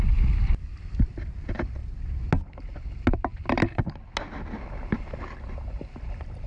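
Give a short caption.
Water rushing and splashing along the hull of a small wooden sailboat under sail, with heavy wind buffeting on the microphone.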